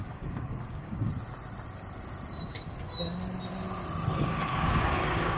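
Motor traffic on a street: a steady engine rumble. About two and a half seconds in, a vehicle's engine hum comes in, and a hiss builds to its loudest around four and a half seconds in, as a vehicle passes close.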